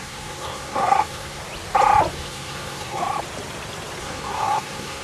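English White Coturnix quail hen calling: four short, soft calls about a second apart, the second one the loudest.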